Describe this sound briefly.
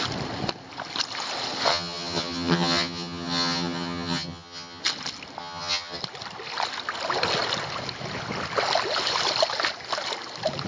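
Standing floodwater splashing and sloshing irregularly as wet leaves blocking a roadside drain are cleared.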